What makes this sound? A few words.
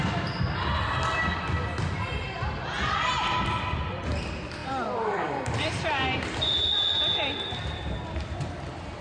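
referee whistle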